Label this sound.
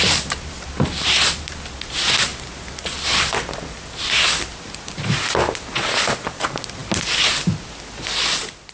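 broom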